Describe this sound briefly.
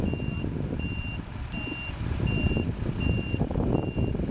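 A vehicle's reversing alarm beeping.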